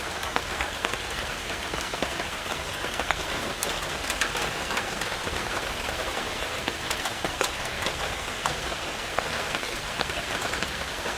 Mestni park, Slovenia - public toilet, rain on roof and umbrella